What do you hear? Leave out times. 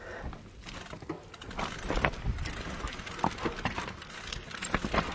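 Mountain bike descending a rutted dirt trail: tyres crunching over dirt and loose stones, with irregular clicks and rattles from the bike over the bumps.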